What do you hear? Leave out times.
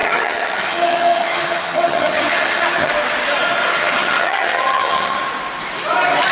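Ice hockey play: a few loud slams of hits against the rink boards, over voices shouting and talking on and around the ice.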